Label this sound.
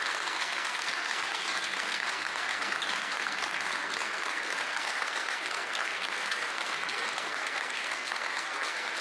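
applause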